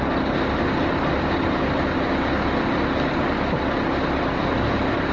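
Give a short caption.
Heavy diesel truck engine running steadily with a constant hum and a thin high whine, powering a tow truck's hydraulic underlift as it raises a fire truck's front end.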